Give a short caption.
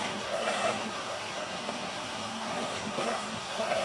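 Steady low hum of an idling vehicle engine.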